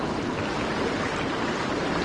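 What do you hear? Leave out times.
Ocean surf washing against shoreline rocks: a steady rush of water that swells a couple of times.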